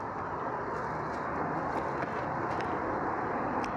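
Steady rush of city street traffic, cars passing on the road alongside.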